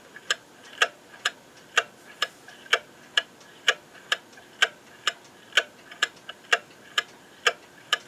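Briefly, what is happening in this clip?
Brass spring-driven movement of a Welch, Spring & Co. Patti clock running.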